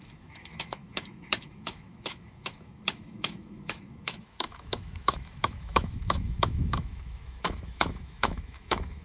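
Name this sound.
machete chopping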